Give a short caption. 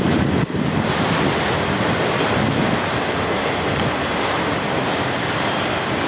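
CSX autorack freight cars rolling past close by: a steady rush of steel wheels on rail, with some wind on the microphone.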